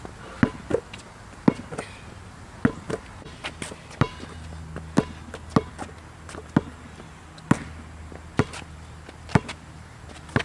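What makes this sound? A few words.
basketball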